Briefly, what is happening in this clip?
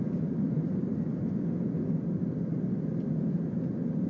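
Airbus A319 taking off, heard from the cabin over the wing.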